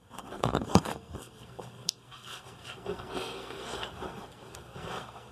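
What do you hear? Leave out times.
Handling noise from a phone being set up to film.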